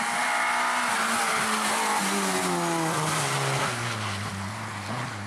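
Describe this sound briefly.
Suzuki Swift rally car engine working hard through tyre chicanes, its pitch climbing and dropping again and again with gear changes and throttle lifts.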